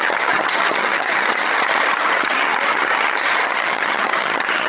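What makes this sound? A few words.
audience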